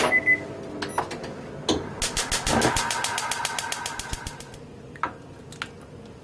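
Metal cookware clanking, with a brief ring, as a stainless pot, ladle and frying pan are handled. Then comes a rapid, even ticking, about ten ticks a second for a couple of seconds, over a ringing metal tone, followed by two single clicks.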